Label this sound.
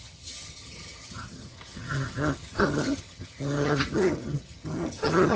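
puppy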